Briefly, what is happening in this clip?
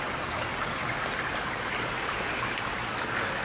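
Shallow creek water running over stones, a steady babble, with scattered light clicks now and then.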